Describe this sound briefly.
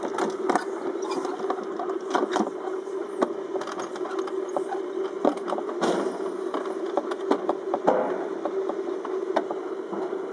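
Summer toboggan sled running down a metal trough track: a steady rolling rumble with frequent sharp clattering knocks.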